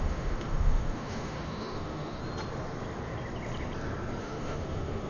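Steady, high-pitched insect chorus of crickets or similar summer insects, a continuous shrill drone that holds one pitch, with a short whistle about one and a half seconds in.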